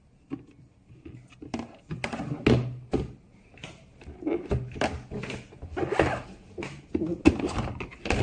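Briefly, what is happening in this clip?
Hard plastic parts of a knife and cutlery storage rack being handled, giving irregular knocks, clicks and rattles.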